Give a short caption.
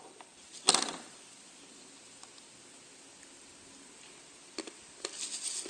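Thin clear plastic bag rustling and crinkling in short, irregular bursts as lumps of kaolin clay are handled inside it.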